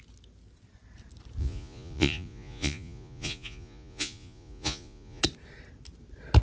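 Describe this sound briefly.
A hand-held rock slammed again and again onto a small object on a concrete sidewalk, making about ten sharp knocks. A couple come early.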